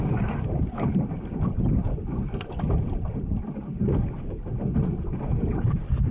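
Wind buffeting the microphone on a small boat, with choppy water slapping against the hull and a few sharp knocks.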